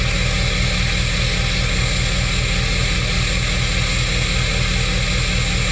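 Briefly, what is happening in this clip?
Ford F-350's 6.7 L Powerstroke V8 turbodiesel idling steadily through a newly installed down-pipe-back 5-inch exhaust with the emissions equipment deleted. A low, even pulsing with no revs.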